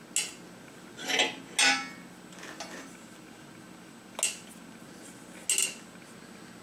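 Thin sheet-metal winch mounting plate clamped in a bench vise, clinking and clanking as it is pushed and bent by hand to work the wrinkles out. About six sharp metallic clinks at irregular intervals, the loudest about two seconds in.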